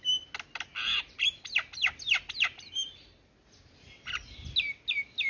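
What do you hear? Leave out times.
Javan myna (jalak kebo) singing in full voice: long runs of rapid, repeated sharp chattering notes and whistles.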